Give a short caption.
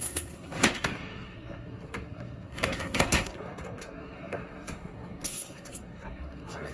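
Keys jangling on a keyring as a key is turned in the lock of a Key Master arcade cabinet and its metal door is swung open, giving a few sharp clicks and knocks.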